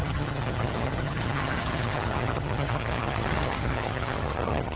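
Mountain bike descending fast over rough ground in a race, its tyres and frame rattling over a constant low rumble of wind buffeting the microphone.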